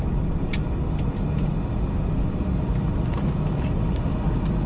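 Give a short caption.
Steady engine and airframe rumble heard inside an Airbus A321-211's cabin, even throughout, with a few sharp clicks scattered through it.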